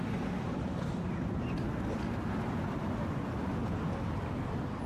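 Steady road traffic noise from cars passing on a busy street.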